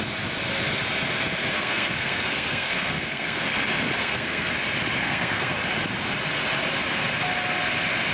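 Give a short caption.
Twin CFM56 turbofan engines of a Boeing 737 Next Generation jet running at taxi idle as it rolls slowly toward the listener: a steady, unbroken jet engine noise.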